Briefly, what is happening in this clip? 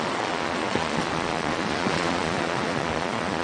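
Water splashing and rushing against the hull of a Hobie Outback pedal kayak as it moves across choppy water, with wind buffeting the microphone.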